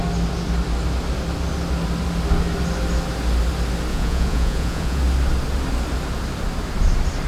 Sunday soundscape on my window. Juozapas Kalnius
Klaipėdos apskritis, Lietuva, June 2020